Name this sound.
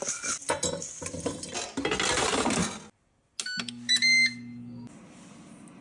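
mixing bowl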